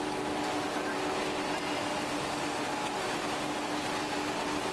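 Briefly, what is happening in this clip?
Rubber-strip production line running: a belt-driven steel drum and rollers turn continuously, giving a loud, even machine drone with a steady hum.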